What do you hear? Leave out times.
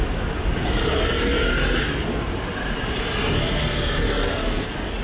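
City street traffic.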